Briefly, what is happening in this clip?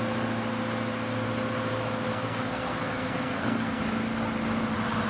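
Schlüter tractors' diesel engines working steadily under load, pulling soil cultivation implements through the field.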